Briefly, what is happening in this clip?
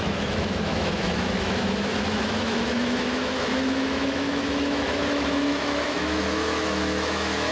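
Pro Stock pulling truck's engine at high revs, pulling the weight-transfer sled.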